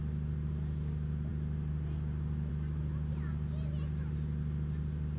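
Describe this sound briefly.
Steady low-pitched mechanical hum of several even tones that does not change, with faint distant voices now and then.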